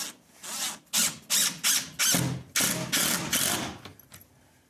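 Cordless impact driver running in a series of short trigger bursts, about eight of them, as it drives a long 4-inch screw through a steel security strike plate into a wooden door frame. It stops a little after four seconds in.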